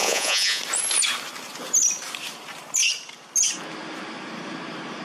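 Macaques giving a string of shrill, high-pitched calls and squeals in quick succession, the last about three and a half seconds in. After that only a faint steady hum remains.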